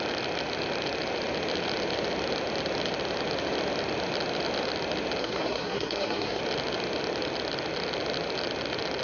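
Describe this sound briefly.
Buell 1125R's 1125 cc V-twin engine running at a steady cruise, mixed with steady wind and road noise at speed.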